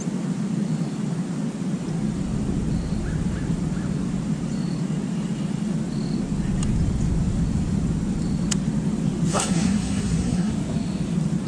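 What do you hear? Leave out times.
Distant geese honking now and then in short groups of calls over a steady low outdoor hum.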